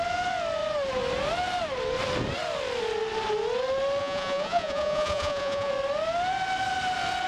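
Racing quadcopter's four Cobra 2206 2100KV brushless motors and propellers whining, the pitch rising and falling with the throttle as it flies fast and low, heard from the onboard camera with wind rushing past it.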